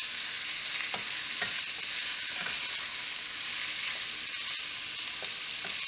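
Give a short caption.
Diced raw pork frying in hot oil with garlic in a stainless steel pan, a steady sizzle, while a wooden spatula stirs it with scattered scrapes and clicks against the pan.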